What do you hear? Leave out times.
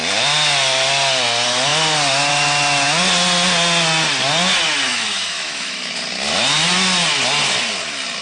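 A two-stroke chainsaw running at speed while it cuts into a standing tree trunk.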